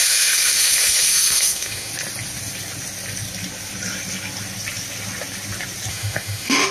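Freshly washed, finely chopped cabbage going into hot oil in a pressure cooker: a loud burst of sizzling for about two seconds, settling into a quieter, steady frying hiss. A brief sharp sound comes near the end.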